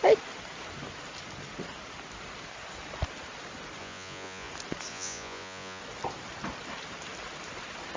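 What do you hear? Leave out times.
Light rain with scattered drips and a few short sharp sounds.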